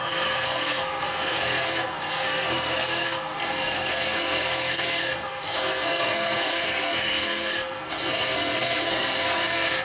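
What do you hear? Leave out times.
Wood lathe running with a steady motor hum while a turning tool cuts a spinning bowl blank.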